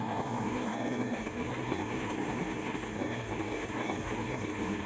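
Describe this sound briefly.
Express passenger trains of LHB coaches passing at speed on the main line, a steady loud rumble with wheels clattering over the rail joints. The first is hauled by an electric locomotive.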